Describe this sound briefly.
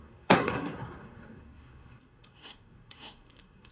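A wooden spoon scraping and knocking inside an aluminium pot as rice is stirred.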